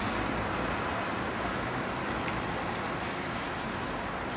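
Steady city traffic noise, an even rumble and hiss with no distinct events.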